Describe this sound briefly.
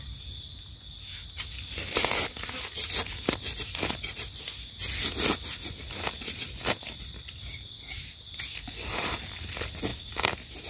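Dry leaf litter and soil crackling and scraping as termite mushrooms are dug out with a blade and pulled up by hand. It comes as irregular short crackles and scrapes throughout, with a faint steady high tone under them.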